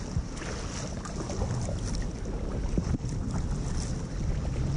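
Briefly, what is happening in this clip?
Wind buffeting the microphone in a steady rumble, with water washing along the hull of a moving kayak.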